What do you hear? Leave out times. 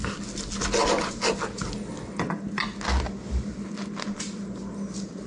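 Kitchen knife scraping and tapping on a wooden cutting board while bread and chicken are handled, with a few sharper knocks against the board, over a steady low hum.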